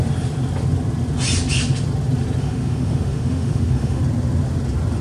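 Steady low rumble of background noise, with a brief hiss about one and a half seconds in.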